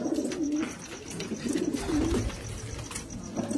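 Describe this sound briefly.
Domestic pigeons cooing, several birds overlapping.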